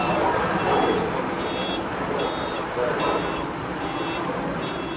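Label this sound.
reversing alarm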